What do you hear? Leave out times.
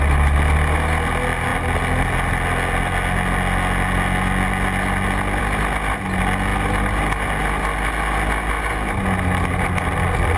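Quad bike engine running under way, its note shifting up and down with the throttle several times.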